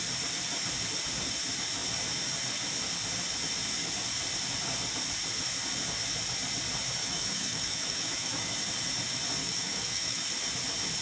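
A steady, even hiss at one level throughout, with no other sounds.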